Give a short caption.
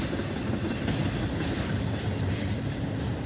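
Double-stack intermodal freight train rolling past at close range: a loud, steady rumble of steel wheels on rail.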